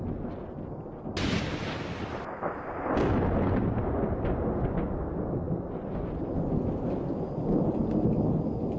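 Thunder: a continuous low rumble with a sharp crack about one and a half seconds in and another clap about three seconds in.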